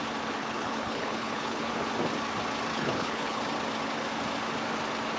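Diesel engine running steadily at a constant level, with a low steady hum over a broad rumble of noise.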